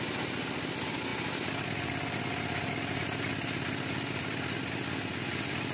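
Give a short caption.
Vertical band sawmill running steadily, its blade cutting lengthwise through a log: a continuous mechanical drone.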